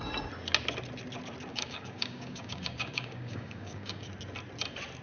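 Low-profile ratchet clicking in a quick run of strokes, about three or four clicks a second, as 10 mm bolts are undone.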